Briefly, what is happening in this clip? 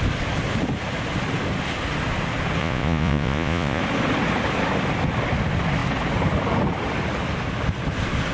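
Hurricane wind gusting hard, rushing through cabbage palm fronds and buffeting the microphone.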